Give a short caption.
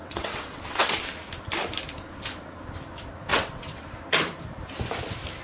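Bubble wrap and cardboard packaging crinkling and rustling in irregular crackles as a wrapped box is handled.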